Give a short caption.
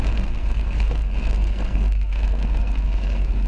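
Heavy rain pelting a car's windscreen and body, heard from inside the cabin over the steady low rumble of the car driving on a wet road.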